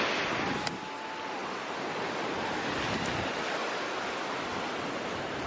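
Ocean surf breaking and washing up on a sandy beach: a steady, loud rush of waves, with wind buffeting the microphone.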